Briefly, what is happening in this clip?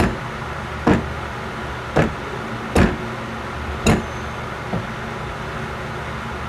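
A baby's hand knocking on a hollow plastic playpen panel.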